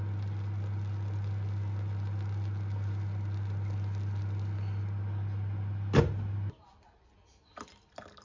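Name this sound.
appliance hum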